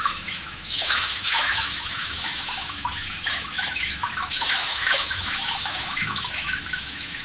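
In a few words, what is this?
water tap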